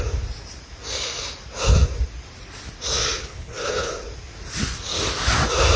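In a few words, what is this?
breathing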